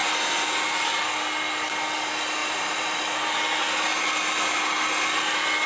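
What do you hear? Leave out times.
Gamma handheld heat gun blowing hot air steadily onto a flat sheet of PVC, heating it until it goes soft and flexible for bending: a steady rush of air with a steady whine.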